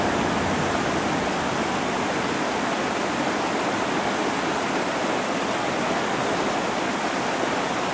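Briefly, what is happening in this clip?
River rapids rushing steadily over rocks, a constant roar of whitewater.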